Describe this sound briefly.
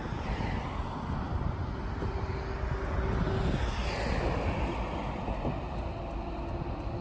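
Road traffic noise from vehicles passing on the overpass.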